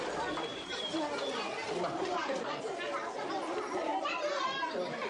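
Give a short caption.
Several people talking at once: a steady babble of overlapping voices.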